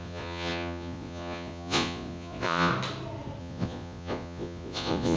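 Clicks and knocks of lead-wire plugs being fitted into the output sockets of a TENS–ultrasound combination machine, with handling of the cables. The loudest knock comes about two and a half seconds in, and a run of quick clicks follows near the end.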